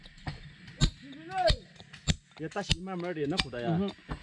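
A series of sharp knocks, about one every half-second to second, like repeated blows of a tool, with voices talking near the end.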